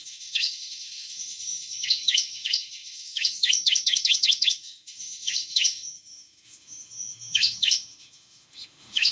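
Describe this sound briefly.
Bar-winged prinia (ciblek) singing in full voice.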